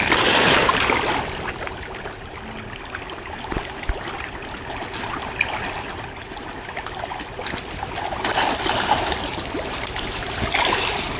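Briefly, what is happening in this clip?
Pellet feed scattered by hand onto a fish pond.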